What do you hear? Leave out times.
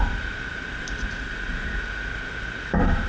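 Steel wrenches knocking and clanking against a metal high-pressure hose fitting and the table as they are handled and set on the fitting.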